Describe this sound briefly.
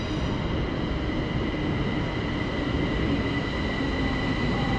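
Bucharest metro train at the platform.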